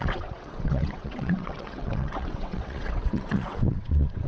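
Wind buffeting the microphone with water lapping against the boat, and a few light knocks.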